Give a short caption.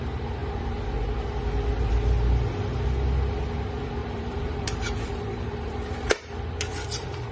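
Chicken curry simmering in a wok over a steady appliance hum, with scattered small ticks and pops.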